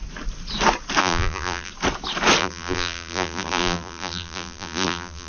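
Wet clothes being scrubbed and squeezed by hand in a plastic basin of water: irregular wet swishes and squelches, roughly one every half second to second.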